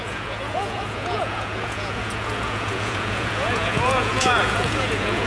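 Unclear shouts and calls from players across an outdoor football pitch over steady background noise and a low hum, the voices louder about three and a half to four and a half seconds in, with a sharp knock or two around then.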